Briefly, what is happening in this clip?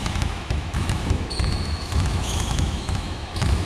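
Basketballs bouncing rapidly and continuously on a wooden gym floor during a dribbling drill, with short high sneaker squeaks on the floor now and then.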